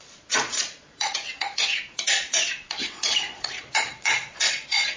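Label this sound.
spoon on glass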